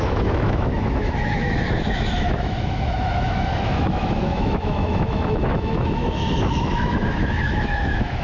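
Go-kart engine running at speed, its pitch dropping, climbing again around the middle, then dropping near the end as the revs change through the lap, over a heavy low rumble.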